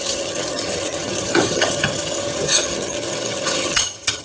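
Eggs frying in butter and oil in a stainless steel pan, sizzling steadily on low heat while hot fat is spooned over them. A metal spoon clicks against the pan a few times, most sharply about four seconds in.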